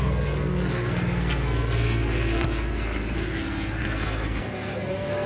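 The twin radial piston engines of a Curtiss C-46 Commando drone steadily as it flies past, their pitch sinking slightly. The deepest part of the sound drops away about four and a half seconds in.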